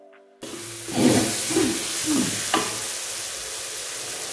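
Jackfruit frying in chili sambal, sizzling steadily in the pan while it is stirred, with a few scrapes of the utensil and a sharp clink about three seconds in. The sizzle comes in after a brief moment of near silence at the start.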